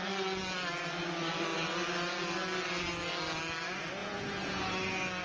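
Several two-stroke racing motorcycle engines revving hard as the bikes ride through a corner, their pitches rising and falling against one another.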